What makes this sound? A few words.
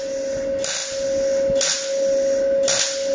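MIG welder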